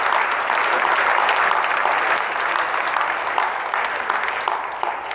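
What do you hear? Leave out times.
Audience applauding, many hands clapping together.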